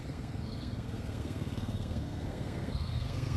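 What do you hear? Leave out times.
Street traffic.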